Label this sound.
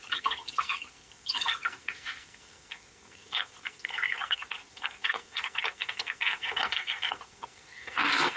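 pouring liquid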